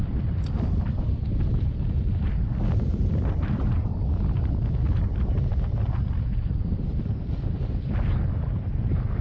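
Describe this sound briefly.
Wind buffeting an action camera's microphone: a loud, gusty rumble.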